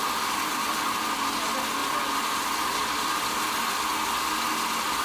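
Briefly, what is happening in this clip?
Steam locomotive standing at a station, simmering with a steady hiss and a continuous hum, against a background of people's voices.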